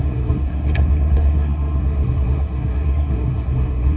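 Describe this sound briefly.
Steady low drone inside the cabin of a 2023 Audi RS7 on the move, from its 4.0-litre twin-turbo V8 and the road, with scattered light clicks and rattles.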